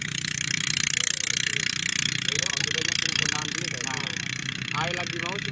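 A small engine running steadily as a continuous drone, with indistinct voices of people talking over it in the second half.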